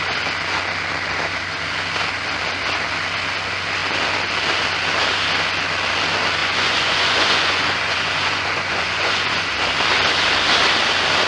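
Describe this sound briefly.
Steady wind and road noise from a moving vehicle, picked up by an onboard microphone, with a low steady hum underneath; the loudness swells and eases a little.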